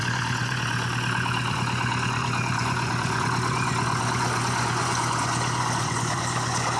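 Narrowboat's inboard diesel engine running steadily at low canal speed as the boat passes close by, a steady low hum.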